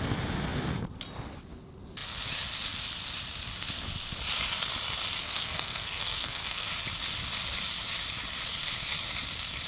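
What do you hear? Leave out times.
Noodles and bean sprouts sizzling in a hot wok as they are stir-fried with tongs, a steady frying hiss.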